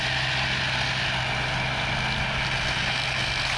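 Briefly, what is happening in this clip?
A steady, low motor drone over a constant hiss.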